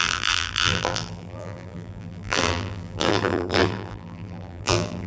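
Household objects being handled and set down: a quick run of four sharp clicks or knocks in the first second or so, then four more spaced out.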